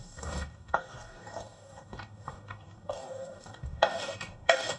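Chopped onion, garlic and celery being scraped off a bamboo cutting board into a plastic mixing bowl of beaten eggs: short scraping strokes on the wood and a few light knocks, the loudest two near the end.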